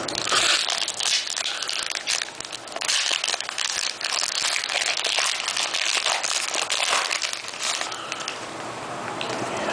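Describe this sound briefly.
Foil-wrapped Pokémon TCG booster pack being torn open and its wrapper crinkled.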